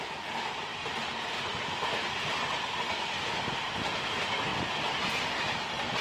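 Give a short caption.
A superfast train of LHB coaches rushing past on the adjacent track, a loud, dense roar of wheels and wind heard from the open door of a moving train.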